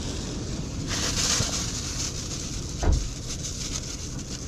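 Plastic bags holding fish fillets rustling and crinkling as they are handled, over a steady low background noise, with one short low thump about three seconds in.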